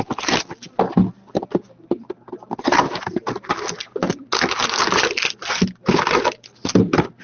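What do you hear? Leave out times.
A cardboard hobby box of hockey cards being opened, and foil card packs handled and torn open: a run of short crinkling, crackling rustles with brief pauses between them.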